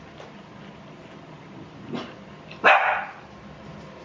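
A household dog barking: a short, faint sound about two seconds in, then one loud bark about three seconds in.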